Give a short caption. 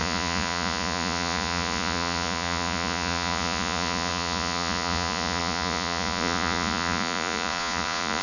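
Diesel engines of a knuckle-boom crane truck and a flatbed delivery truck running at idle, a steady hum.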